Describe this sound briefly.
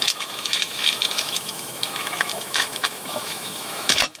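Thin plastic packaging crinkling and rustling as udon noodles are worked out of their bag into an aluminium foil pan, with brief pauses in the handling.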